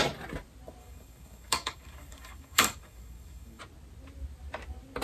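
Clear plastic hardshell case being fitted onto a MacBook Pro's aluminium body: a few faint, scattered clicks and taps as the shell pieces are pressed on.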